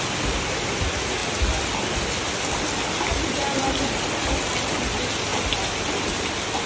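A steady, even rush of water noise that holds without a break.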